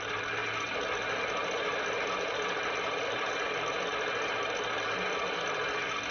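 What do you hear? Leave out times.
Heng Long RC tank's sound unit playing a simulated tank engine running from its small speaker.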